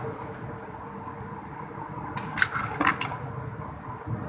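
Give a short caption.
Metal dissecting instruments clicking and clinking as they are handled.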